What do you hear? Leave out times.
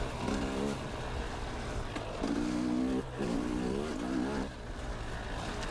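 KTM two-stroke dirt bike engine under way, revving up and falling back several times as the throttle is opened and closed.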